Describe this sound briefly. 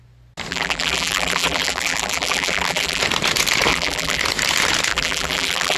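Plastic packaging, a bubble-wrap mailer and plastic photocard sleeves, being handled and opened: a dense crinkling run of many small sharp crackles.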